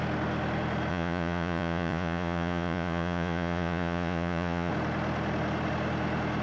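International 125E crawler loader's engine idling steadily, freshly brought back to life after sitting for a while and running smoothly.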